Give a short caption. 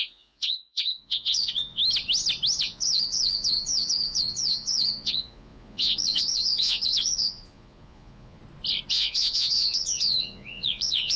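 Lark singing a fast, continuous stream of high chirps and trills.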